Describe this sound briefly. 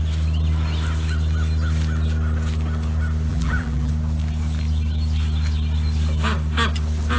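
A steady low mechanical hum runs throughout. Over it come scattered short bird calls and the rustle of hands and a trowel digging in loose garden soil.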